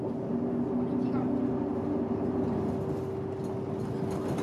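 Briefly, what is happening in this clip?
City bus engine and drivetrain heard from inside the cabin as the bus moves off from slow traffic and drives on, the engine note rising and falling, with a steady whine throughout and a few sharp rattling clicks.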